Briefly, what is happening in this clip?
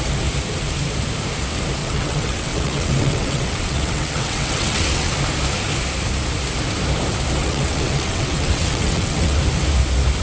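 Heavy rain pouring steadily.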